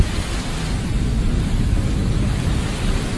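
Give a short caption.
Storm ambience.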